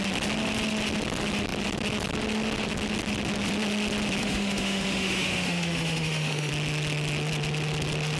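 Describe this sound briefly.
Sportbike engine at track speed with heavy wind rush over the microphone.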